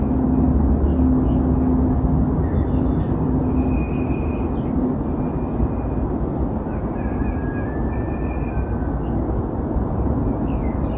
Soundscapes > Nature
AMBForst-Samsung Galaxy Smartphone, MCU Suburban, Birdsong, Distant Weedwhacker in Middle Nicholas Judy TDC
A suburban forest birdsong with distant weedwhacker in the middle of a soundtrack.
distant, nature, forest, weedwhacker, Phone-recording, suburban, birdsong, ambience, field-recording